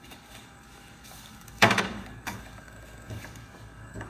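A glass jug of water set down on a refrigerator shelf: one sharp clunk about two seconds in, then a lighter knock and a few small taps, over a low steady hum.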